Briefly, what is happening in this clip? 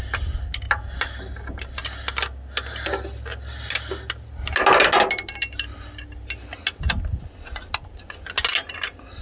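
Wrench clicking and clinking on a starter's top mounting bolt as it is tightened a little at a time: irregular sharp metallic ticks and taps, with a few louder knocks.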